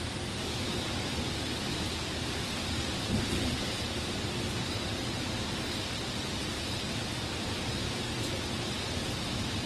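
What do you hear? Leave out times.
Steady, even rush of noise heard inside an express coach cruising on a rain-soaked highway: tyres on the wet road, rain and the engine blending together, with a few brief low thumps.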